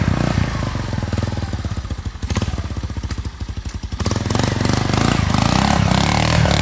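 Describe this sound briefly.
Honda ATC 250SX three-wheeler's single-cylinder four-stroke engine revving hard under load as the machine pushes through deep water.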